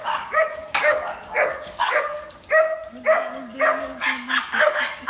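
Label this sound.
dog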